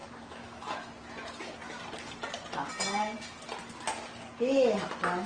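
Dogs eating from stainless steel bowls, the metal bowls clinking and scraping in quick irregular clicks. A person's voice cuts in briefly about three seconds in and again, loudest, near five seconds.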